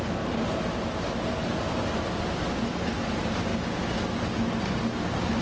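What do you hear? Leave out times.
Airport automated people-mover train running along its guideway, heard from inside the car.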